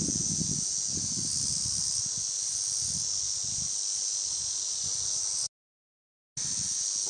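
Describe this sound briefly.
A steady high buzzing chorus of insects.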